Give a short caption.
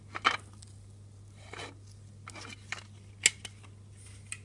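Scattered small clicks and knocks, irregular.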